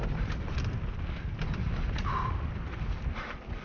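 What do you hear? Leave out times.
Mountain bike descending a dirt downhill trail at speed: a steady rumble of wind buffeting the camera microphone and tyres on dirt, broken by many quick clicks, knocks and rattles of the bike over bumps.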